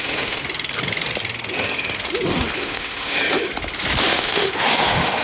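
Mountain bike's rear freehub ratchet ticking in short runs of fast clicks as the bike is carried on the shoulder, the runs thickest near the end, among footsteps on the dirt trail.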